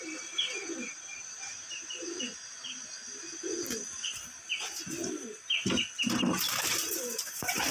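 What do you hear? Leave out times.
Domestic pigeons cooing over and over in a loft.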